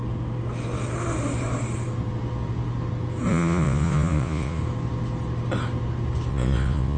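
Sleeping dog snoring, with two long raspy breaths, the second ending in a falling groan, over a steady low hum; a few short stirring sounds near the end.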